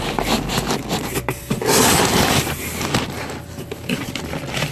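Rustling and scraping of cardboard and crumpled brown packing paper as a box is slid out of a cardboard shipping carton, loudest about two seconds in, with a few light knocks.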